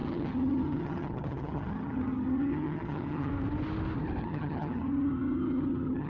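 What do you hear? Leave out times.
Drift car engine held high in the revs, its pitch swinging up and down as the throttle is worked, over steady tyre squeal and skidding.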